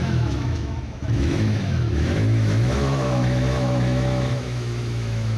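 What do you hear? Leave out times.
TVS Raider 125's single-cylinder engine idling, with the throttle blipped several times so the revs rise and fall back.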